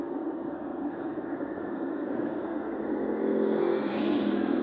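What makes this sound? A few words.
car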